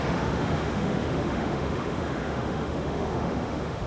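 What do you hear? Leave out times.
Big ocean waves breaking into surf, white water rushing in across the shallows.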